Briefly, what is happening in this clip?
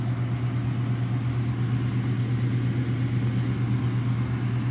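Steady low hum from a kitchen appliance, with a faint sizzle of egg and onion frying in a nonstick pan.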